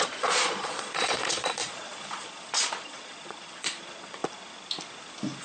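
Toddler eating from a plastic bowl: a few sharp clicks of a fork against the bowl, with soft chewing and mouth noises between them.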